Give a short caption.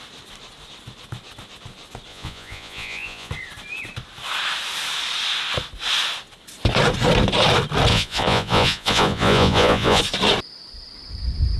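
Dough being worked and rolled out on a wooden board: a run of rubbing and knocking strokes.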